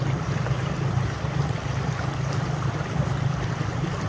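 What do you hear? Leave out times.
Steady wind rushing over the microphone, with the noise of wind-ruffled water, on a breezy lakeshore.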